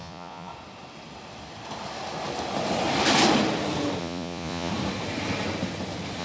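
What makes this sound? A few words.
train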